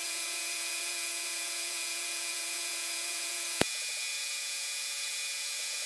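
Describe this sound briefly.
TIG welding arc burning with a steady hiss and a high, even whine.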